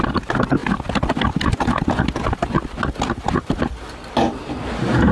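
Steel plumber's pliers twisting a stuck bicycle bottom bracket cone on its axle: a rapid, irregular string of metallic clicks and scrapes as the jaws bite and shift on the cone. The clicking thins out after about four seconds.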